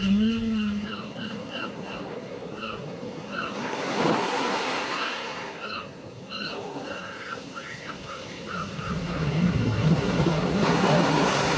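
Ocean surf washing in, swelling twice. Over it, gulls give a rapid series of short calls that die away about halfway through, and a low drone builds in the last few seconds.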